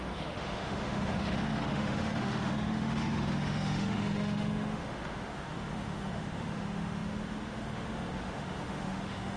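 Road traffic: motor vehicles passing with a steady engine hum, which swells for a few seconds near the start and then eases to a steadier, lower drone.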